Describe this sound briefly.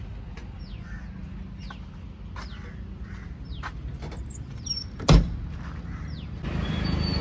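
Low rumble of a JCB 3DX backhoe loader's diesel engine, broken by several sharp knocks and metal clanks around the cab.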